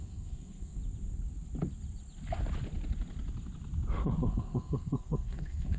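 Ducks flushing from the marsh and calling: a quick run of about eight short calls, each falling in pitch, about four seconds in, with a single call earlier.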